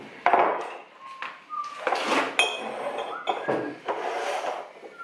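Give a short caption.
Kitchen clean-up clatter: crockery, glass and bottles being set down and moved on a counter, with several sharp clinks and knocks that ring briefly.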